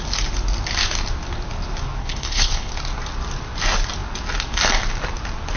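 Foil trading-card pack torn open by hand and crinkled: a few short, faint rips, the loudest about four and a half seconds in.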